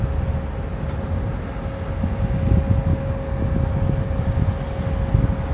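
Wind buffeting an outdoor microphone, a gusting low rumble, with a faint steady hum underneath.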